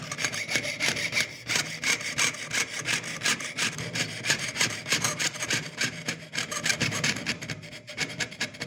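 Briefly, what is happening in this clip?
Jeweler's saw blade cutting through thin sheet metal in quick, steady back-and-forth strokes, piercing out the background of an engraved design.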